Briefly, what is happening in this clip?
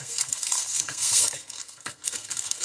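Baking paper crinkling and rustling as hands peel it open and off a rolled sponge cake.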